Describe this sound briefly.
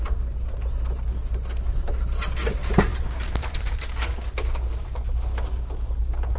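Gloved hands handling PC power cables and plastic connectors, giving scattered clicks and rustles over a steady low hum.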